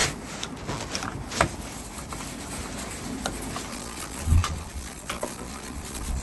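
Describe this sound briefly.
Hand screwdriver turning the screws of a uPVC door handle, with faint scraping and small clicks of the bit in the screw heads. Two dull knocks.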